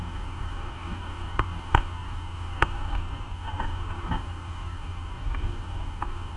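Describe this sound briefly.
Scraping and scratching from the pole-mounted camera being handled in flight.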